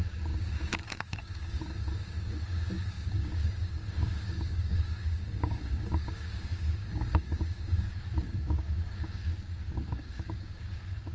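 Wind buffeting the camera's microphone as a Hobie 16 catamaran sails fast, with water rushing past the hull and spray striking the camera. A few sharp knocks about a second in, and a couple more later.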